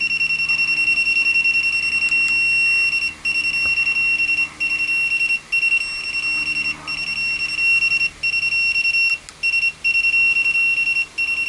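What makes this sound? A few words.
satellite finder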